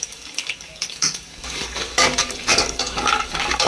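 Cashews and raisins frying in a little ghee in an aluminium pan, with a soft sizzle. A spoon stirs and scrapes them against the pan, giving scattered clicks from about a second in that come thick and fast after about two seconds.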